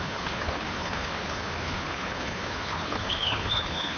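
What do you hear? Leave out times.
Steady rain falling, an even hiss of drops.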